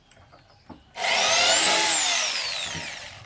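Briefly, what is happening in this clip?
Cordless drill run at a mounting hole in a 15-inch woofer's frame.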